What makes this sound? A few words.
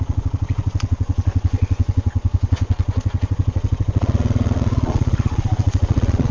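ATV engine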